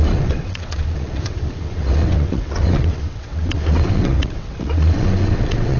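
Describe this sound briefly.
The 305 small-block V8 of a 1985 Chevrolet Caprice running while parked, heard from inside the cabin. Its low hum swells and eases several times, with a few sharp clicks over it. The owner believes the timing chain has skipped a notch and that the valves are knocking.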